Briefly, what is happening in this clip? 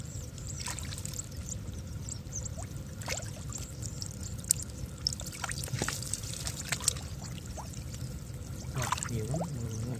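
Hands sloshing and groping through shallow muddy water, with scattered wet splashes and drips as they search the mud for climbing perch, over a steady low hum.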